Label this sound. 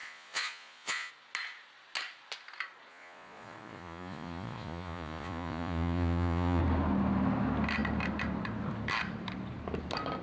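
hammer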